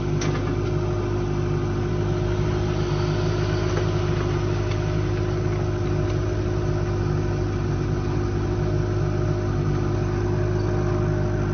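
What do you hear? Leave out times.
Mini excavator's diesel engine running steadily, heard from the operator's seat.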